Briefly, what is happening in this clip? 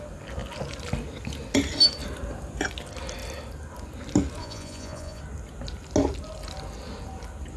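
Close-miked mouth sounds of a man eating spicy noodles.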